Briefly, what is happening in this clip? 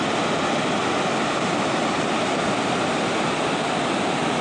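Steady rushing noise of ocean surf breaking along a sandy beach.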